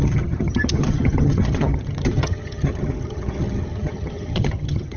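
Wind buffeting the microphone and scattered knocks on a metal boat, with a steady electric trolling-motor hum for a couple of seconds in the middle.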